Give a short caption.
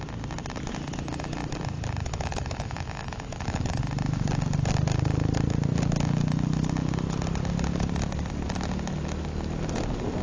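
Honda Revo F1 motorcycle's 110 cc single-cylinder engine running while riding along, heard with wind and road noise on the microphone.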